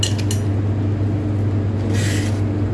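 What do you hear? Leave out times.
Metal spatula scraping and tapping against a small platinum crucible as granular sodium peroxide is spooned in: scattered light clicks and scrapes in a few short clusters. A steady low electrical hum runs underneath.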